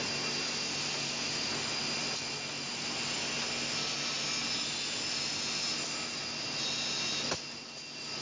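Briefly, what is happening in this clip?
Holztek high-speed six-sided CNC drilling machine running on a wood panel: steady mechanical noise with high-pitched whines from its spindles.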